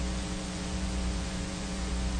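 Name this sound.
electrical hum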